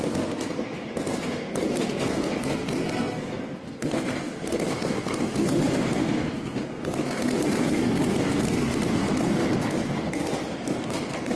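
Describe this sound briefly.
Fireworks and firecrackers going off: dense, continuous crackling with many overlapping bangs, loud throughout.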